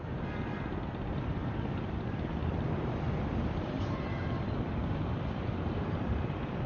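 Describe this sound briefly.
City traffic ambience: a steady hum of traffic.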